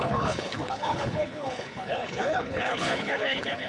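Background chatter of several people's voices overlapping, some of them high-pitched, with no clear words.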